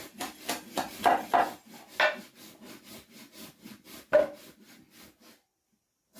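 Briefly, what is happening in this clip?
Hand saw cutting through wooden blocks in quick back-and-forth strokes. The strokes come in short runs.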